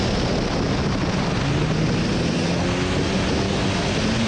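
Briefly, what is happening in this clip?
Snowmobile engine running on the move over a steady rushing noise; the engine note drops.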